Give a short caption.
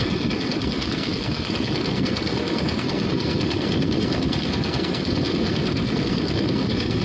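Small boat's motor running steadily.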